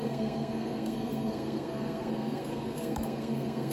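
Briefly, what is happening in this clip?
Steady mechanical hum of a bathroom extractor fan.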